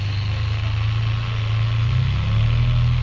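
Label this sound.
engine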